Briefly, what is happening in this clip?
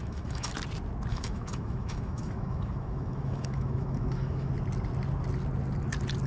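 Small clicks and rustles of hands unhooking a lure from a small spotted seatrout in a kayak, over a steady low rumble.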